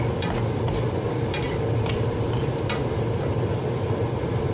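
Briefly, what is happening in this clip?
Sliced shiitake mushrooms and onion sizzling in oil in a nonstick frying pan while wooden spatulas stir them.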